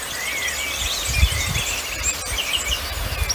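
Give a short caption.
Several small songbirds chirping and trilling at once.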